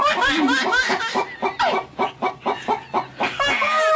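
A chicken clucking in a fast run of short calls.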